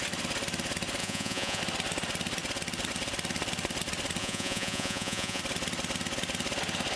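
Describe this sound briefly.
LT11/36 garden tractor's engine running steadily as the tractor is driven, at an even pitch and level throughout.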